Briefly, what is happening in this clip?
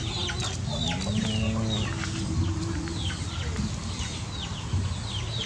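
Birds calling continuously.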